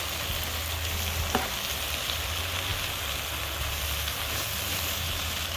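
Leafy greens sizzling in oil in a stainless-steel skillet on an induction cooktop, being stirred and turned with a metal spoon and a wooden spatula as they wilt down. A steady hiss with a low hum underneath, and one light click of the utensils about a third of the way in.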